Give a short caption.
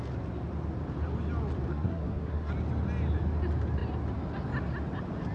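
Outdoor riverside ambience.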